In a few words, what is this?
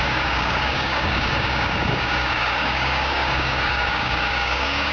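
tractor engine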